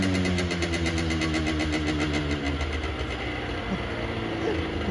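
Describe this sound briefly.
Aprilia RS50's 50cc Minarelli AM6 single-cylinder two-stroke engine falling back from a throttle blip.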